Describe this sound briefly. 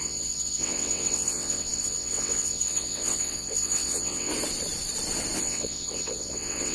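Steady high-pitched drone of insects in forest undergrowth, two even tones held throughout.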